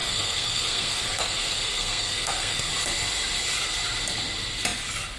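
Steel ladle stirring pumpkin-milk drink at a boil in a steel pot, with about five light clinks of the ladle against the pot over a steady hiss of the boiling liquid.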